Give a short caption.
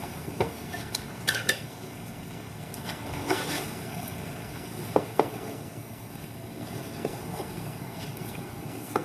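A slotted metal spoon scraping and knocking irregularly against an aluminium pot as fish pieces are turned in masala, with a steady sizzle of the masala frying in oil underneath.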